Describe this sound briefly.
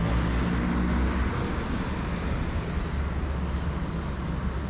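Street traffic: motor vehicles passing with a steady rumble.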